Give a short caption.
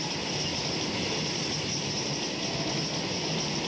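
Freight train passing.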